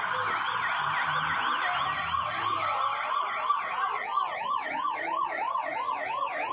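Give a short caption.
Police siren yelping.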